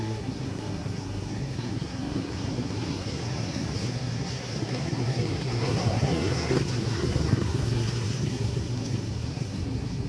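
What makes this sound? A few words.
vehicle engine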